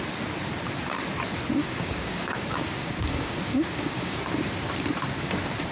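Dogs eating dry kibble, with scattered short crunches and clicks as it is taken from a hand and a tray. Three brief rising squeaks come about two seconds apart.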